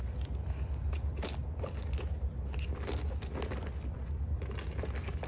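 Handling of a pouch's strap buckle and fittings on a fabric solar panel blanket: a run of small, irregular clicks and rattles. A steady low rumble runs underneath.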